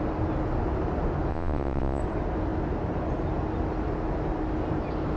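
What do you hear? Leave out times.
Airbus A330-243 twin Rolls-Royce Trent 772B turbofans at takeoff thrust, a steady jet rumble as the airliner rotates and lifts off.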